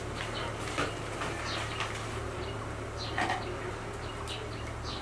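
Small clicks and taps of a pen being handled, with two sharper clicks about half a second in and about three seconds in. Under them runs a steady low hum that drops away near the end, and a few short, faint bird chirps come through.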